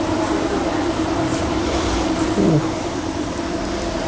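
Steady background hum: one constant tone over a low rumble and hiss, with a brief falling sound about two and a half seconds in.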